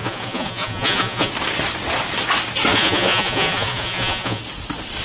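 Handling noise of a padded stroller seat and its nylon harness strap as the strap is pushed through a hole in the fabric, with a few soft knocks and scrapes about a half and two and a half seconds in.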